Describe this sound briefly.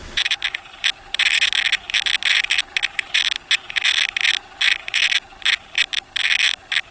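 Water rushing over a Water Wolf underwater camera towed on a fishing line.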